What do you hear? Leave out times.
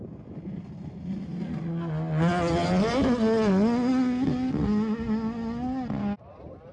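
Rally cars at full throttle on a tarmac stage, engines revving hard, the note climbing and dropping back through gear changes.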